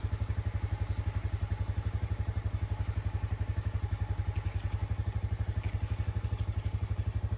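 A Honda Rubicon ATV's single-cylinder engine idling with a fast, even chugging of about fourteen beats a second.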